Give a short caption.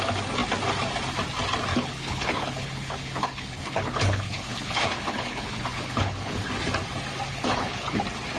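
Dump truck tipping a load of broken rock: stones clattering and tumbling out of the raising bed onto a rock pile, with many sharp knocks over a rushing hiss.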